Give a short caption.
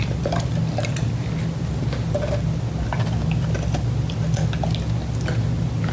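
Great Dane puppy gnawing and crunching a raw carrot: faint, irregular crunches and clicks.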